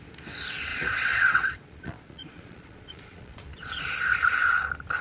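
Two long sucking hisses, each building over about a second and then cutting off sharply, as old fluid and air are drawn out of the clutch fluid reservoir by suction.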